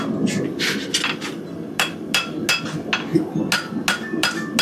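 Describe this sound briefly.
Farrier's hammer striking a steel horseshoe held in tongs on the anvil.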